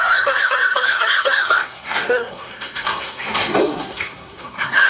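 Bathwater splashing as a cat thrashes in a filled bathtub and scrambles out; loudest over the first two seconds, with further splashes after.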